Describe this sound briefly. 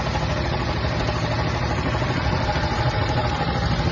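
Longtail boat engine running steadily, a continuous low rumble.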